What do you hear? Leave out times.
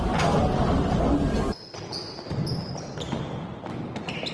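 Gym equipment knocking heavily in a large echoing gym hall.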